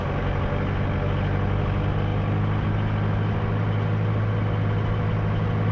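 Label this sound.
tractor engine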